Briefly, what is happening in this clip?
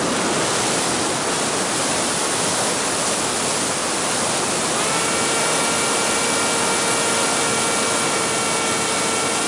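FPV quadcopter's motors and propellers whining over a heavy rush of air.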